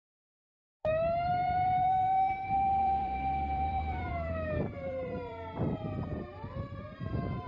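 Fire engine siren wailing loud, cutting in suddenly about half a second in: a held tone that slides down partway through, with a second, rising siren tone crossing it near the end.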